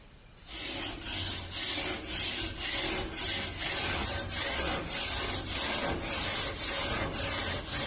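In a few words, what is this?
scouring pad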